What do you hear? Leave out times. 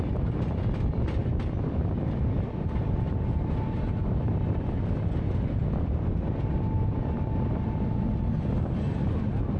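Indian Railways express trains crossing on adjacent tracks: a loud steady rumble with wheel clickety-clack, heard from a moving coach as the Kaifiyat Express passes.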